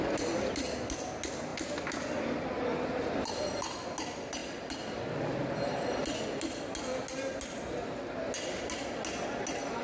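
A ridged metal rod striking the back of a knife blade to drive it down through a large fish's backbone. The sharp metallic taps come in runs of five or six, about three a second, with short pauses between runs.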